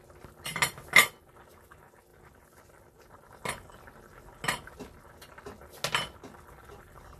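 A metal ladle and spoon clinking and knocking against a plate and bowl, in a handful of separate knocks a second or more apart, the loudest just over half a second in.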